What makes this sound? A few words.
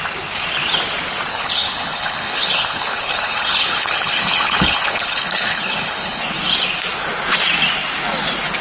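kayak paddle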